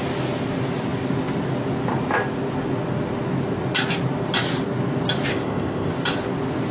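Metal spatula scraping and clinking against a wok while stir-frying squid strips, pork and dried tofu: about half a dozen sharp, irregular knocks from about two seconds in, over a steady low hum.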